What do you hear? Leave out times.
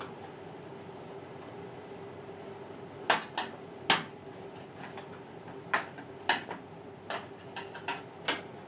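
Control panel of an LG WM14225FD front-loading washing machine knocking and clicking as it is pushed and pulled by hand to free it from its retaining clips. The sharp knocks come irregularly.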